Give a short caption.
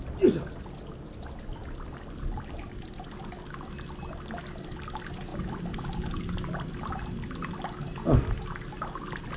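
Hot-spring water trickling and pouring into a wooden foot-bath tub, a steady free-flowing stream.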